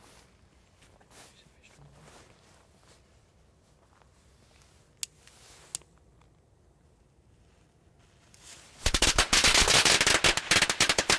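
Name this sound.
firecracker string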